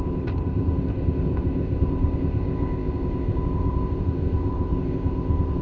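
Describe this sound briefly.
Airbus A320neo cabin noise from a window seat beside the engine: a steady, unchanging rumble of jet engine and airflow, with a steady high whine over it.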